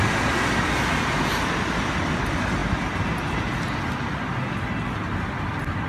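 Street traffic: a steady rush of passing cars, easing off slightly toward the end.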